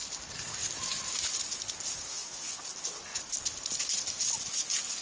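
Chickens (hens) pecking and scratching for thrown grapes in dry leaf litter: many quick clicks and rustles, with a few soft clucks.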